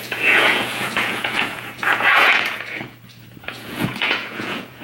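Rustling and scuffing of a fabric organizer insert being pushed and worked into a soft lambskin leather handbag, in several short bursts with a brief quiet pause about halfway.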